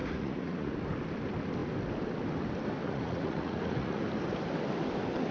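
Fast, shallow river flowing over stones, a steady rush of water. A brief sharp sound comes near the end.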